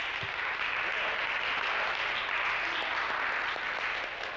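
A group of children applauding, many hands clapping at once.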